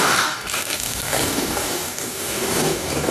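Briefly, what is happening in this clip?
A long cardboard box being handled and opened on a table saw top: several sharp thunks as the box is set down and knocked about, with rustling and scraping of the cardboard flaps and packing in between.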